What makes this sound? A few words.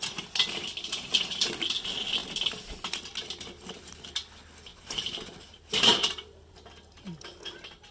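dishes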